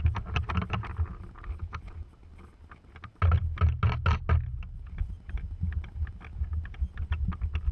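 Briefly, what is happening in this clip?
Sea water slapping and splashing against a small floating platform, heard from on board.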